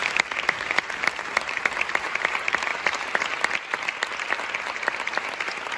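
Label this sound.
applause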